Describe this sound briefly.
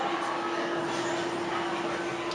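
Indistinct background chatter of children and adults in an indoor trampoline gym over a steady hum.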